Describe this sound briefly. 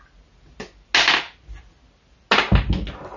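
Chainsaw parts being handled and set down on a wooden workbench: a sharp knock.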